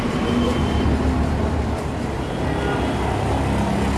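Road traffic: a steady low rumble of passing vehicle engines, swelling slightly about half a second in and again near the end.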